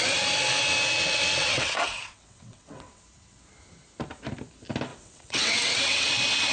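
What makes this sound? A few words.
electric screwdriver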